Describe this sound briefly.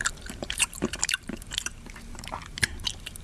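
Close-miked eating of mung bean porridge: continuous wet chewing and mouth sounds, with clicks of a ceramic spoon in the bowl.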